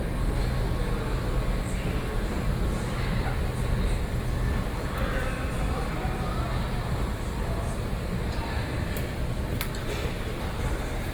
Arrival voice inside in front of the station, Walking inside the station, Binaural recordings, Zoom H6+ Soundman OKM II
1 December 2013, 21:46